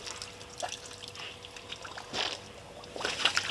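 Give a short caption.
African bush elephants drinking at a waterhole: water splashing and dribbling from their trunks in short, irregular splashes.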